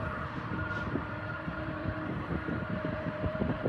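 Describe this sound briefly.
Jet airliner engines running with a steady whine at two pitches over a low rumble.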